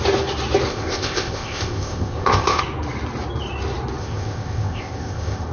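Badger-hair shaving brush scrubbing lather onto the face, a run of faint brushing strokes, with two sharp clicks about two seconds in.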